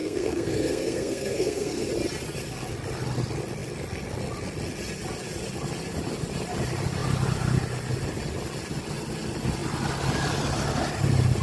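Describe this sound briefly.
Wind and road noise on the microphone of a moving bicycle.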